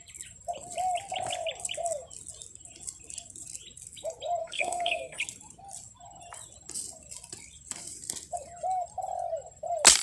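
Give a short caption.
Wild doves cooing over and over in short low calls, with small birds chirping now and then.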